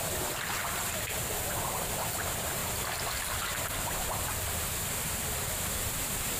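Shallow water sloshing and splashing softly as someone wades through it, with a few splashier moments about half a second in and again between two and a half and three and a half seconds in.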